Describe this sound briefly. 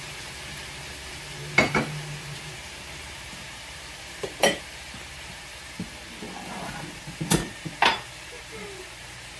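Pork ribs frying in a little vegetable oil with garlic in a nonstick pan: a steady sizzle.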